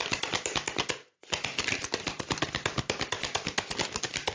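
A deck of heart-shaped oracle cards being shuffled by hand: a rapid run of card flicks and taps, about ten a second, with a brief break about a second in.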